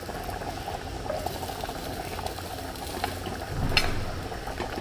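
Kanji bubbling in a clay pot just after hot oil tempered with spices has been poured in. A metal ladle stirs it, with a louder scrape and a clink against the pot about four seconds in.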